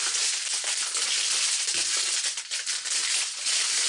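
Small plastic bags of diamond-painting drills crinkling and rustling as they are handled and laid out by hand, with many quick crackles throughout.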